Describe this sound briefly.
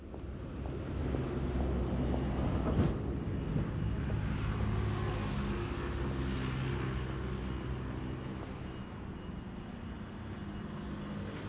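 Road traffic: vehicle engines running and passing in a steady low rumble.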